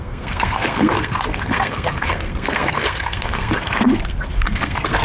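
Hooked trout thrashing and splashing at the water's surface while being played on a fly rod, an irregular run of splashes starting about half a second in.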